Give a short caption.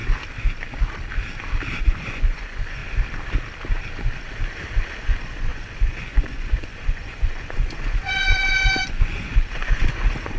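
Fat-tyre bike riding over packed snow: a steady crunching rumble of the wide tyres, with frequent small knocks and rattles from the bike over bumps.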